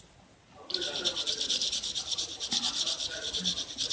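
Pencil lead rubbing on a sheet of paper in rapid back-and-forth shading strokes, several a second, starting about a second in.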